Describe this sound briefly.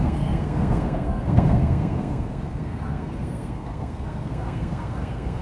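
MTR East Rail Line R-Train, a Hyundai Rotem electric multiple unit, running as heard from inside the car.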